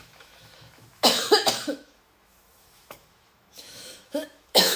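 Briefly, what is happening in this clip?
A woman coughing in three loud bouts of two or three coughs each.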